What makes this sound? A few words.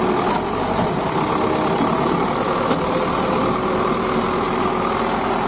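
tractor engine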